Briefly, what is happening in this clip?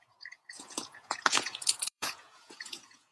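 Close handling noise right at the microphone.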